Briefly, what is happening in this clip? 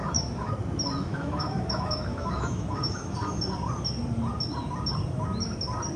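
Birds calling from trees: long runs of rapid, high, thin notes over a steady series of lower chirps.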